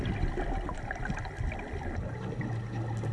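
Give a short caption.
Scuba diving heard underwater: a diver's regulator breathing.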